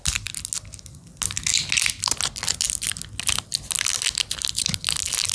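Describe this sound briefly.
Plastic shrink wrap crinkling and tearing as fingers pick at it and peel it off a jar. Scattered sharp crackles come first.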